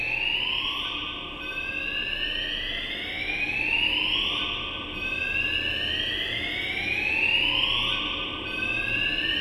A fire alarm rings in an underground car park, causing an hurly-burly.
Maastricht, Netherlands, 20 October 2018, 16:30